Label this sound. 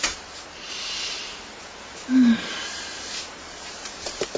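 handling noise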